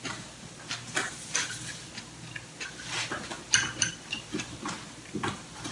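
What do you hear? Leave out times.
Someone chewing crispy fried breaded pork cutlet with the mouth closed: faint, uneven crunches and mouth clicks, with a light tap or two of chopsticks on the dish.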